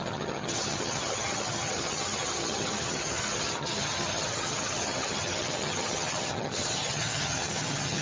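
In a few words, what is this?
spray gun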